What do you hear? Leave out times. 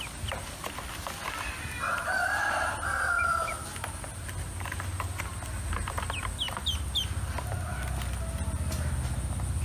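Ducklings peeping, many short high chirps coming in clusters.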